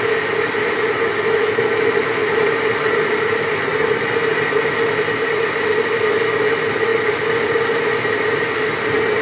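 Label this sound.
lathe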